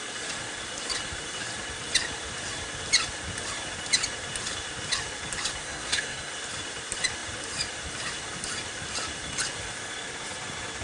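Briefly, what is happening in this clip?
Metal lathe running steadily with a high whine, spinning a part turned from 3/8 steel drill rod.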